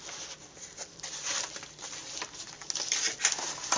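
Fabric canteen cover pouch rustling and scuffing as it is handled and a metal tin is pushed into it, with a few light clicks.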